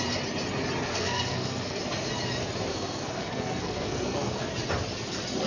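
Big Thunder Mountain Railroad's mine-train roller coaster running along its track, heard from a seat on the train: steady wheel and track noise.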